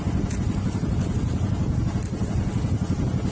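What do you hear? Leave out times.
Engine of a motorized outrigger fishing boat (bangka) running steadily, a low, even drone with a fast pulse.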